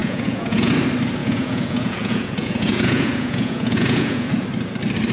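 Motorcycle engine running at a fast idle, rising and falling every second or two as the throttle is blipped.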